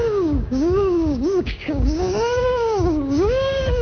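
A high-pitched voice wailing in a run of about five long cries, each rising and then falling in pitch, in a comic chase as someone is pursued.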